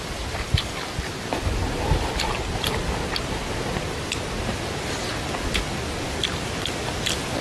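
A person chewing a mouthful of roasted catfish and mango with the lips closed: irregular wet mouth clicks and smacks, a few a second.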